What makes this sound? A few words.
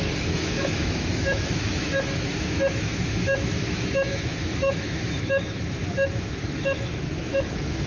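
crossing signal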